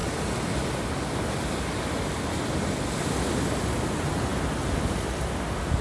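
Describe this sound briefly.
Sea surf breaking around boulders and washing up a pebble shore as a steady rushing noise. Wind buffets the microphone in the first moment.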